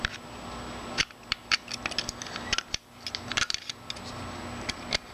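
Irregular small metallic clicks and scrapes of a steel hook tool working a brush spring back while a carbon brush is slid into its holder in a Ford long shaft electric motor.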